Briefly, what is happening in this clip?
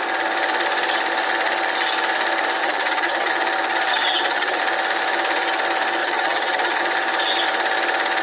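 Cine film projector running: a steady mechanical whir with a constant hum and faint, irregular clicks.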